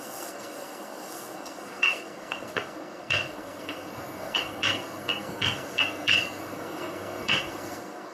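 Wooden rolling pin knocking and clacking as it is rolled back and forth over dough on a silicone pastry mat: about a dozen sharp, irregular knocks, starting about one and a half seconds in.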